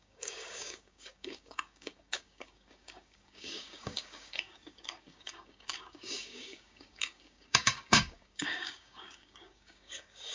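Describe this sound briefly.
A person chewing and crunching a shredded papaya-carrot salad with shrimp and squid, with many small clicks and taps of fingers and cutlery at the plate.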